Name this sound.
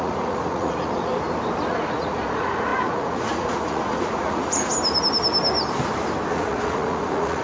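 songbird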